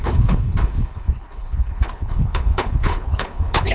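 Footsteps clanging on aluminium bleacher seats as a runner climbs them, about three to four sharp strikes a second with a short pause, over a low rumble of wind on the microphone.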